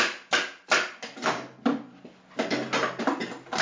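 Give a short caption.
Wooden bee-box parts being knocked together during assembly: about nine sharp, irregular wooden knocks with a short ring after each, and a faint low hum at times.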